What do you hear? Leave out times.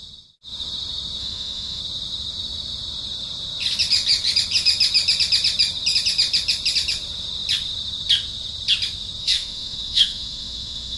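Outdoor insect and bird ambience.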